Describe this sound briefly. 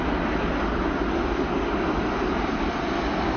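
Boeing 767-300ER's twin turbofan engines running as the airliner lines up and begins its takeoff roll: a steady jet roar.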